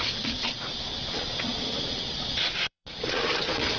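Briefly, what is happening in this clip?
Powdered tile adhesive being scooped from its paper bag and worked by hand in a plastic bucket: irregular scraping, crunching and patting, over a steady high hiss.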